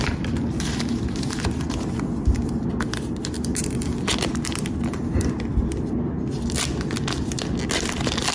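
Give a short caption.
Plastic wrapper of a basketball trading-card cello pack being torn open and crinkled, with irregular crackles and rustling as the cards are handled.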